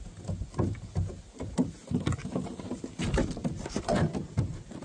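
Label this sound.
fishing rod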